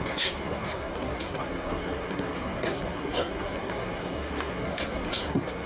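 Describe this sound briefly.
Close-miked eating: wet chewing and lip smacks with scattered sharp mouth clicks.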